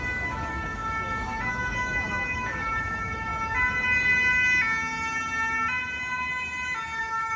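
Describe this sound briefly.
Emergency-vehicle two-tone siren, the French high-low alternating type, coming in over street traffic rumble, growing louder to a peak late on.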